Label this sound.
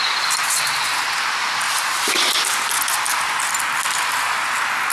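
eggshells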